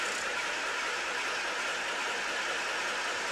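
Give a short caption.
Praga S5T truck's diesel engine running steadily on a cold start, heard from inside the cab.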